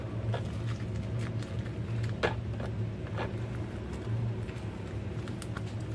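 Soft, scattered taps and crinkles of hands rolling a wet rice-paper roll on a perforated plastic mat, with one sharper tap about two and a half seconds in, over a steady low hum.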